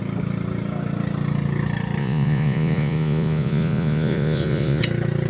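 Outrigger bangka boat's engine idling with a steady hum that grows a little louder about two seconds in, and a single sharp click near the end.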